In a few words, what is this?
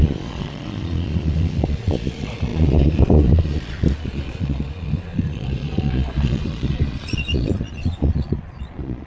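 ATV engine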